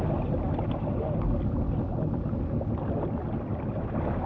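Wind rumbling on the microphone, with shallow sea water sloshing and splashing around the legs of people wading off a wooden fishing boat.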